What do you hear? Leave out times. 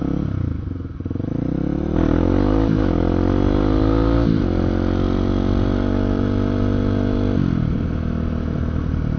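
Kawasaki KLX 250's single-cylinder four-stroke engine on the move.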